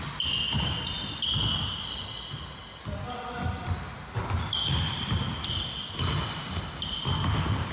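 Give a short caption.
Basketball bouncing and being dribbled on a hardwood gym floor, with many short thuds. Sneakers squeak in short, high chirps as players cut and stop, echoing in a large gym.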